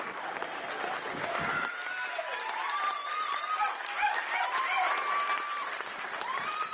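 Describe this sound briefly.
Audience applauding.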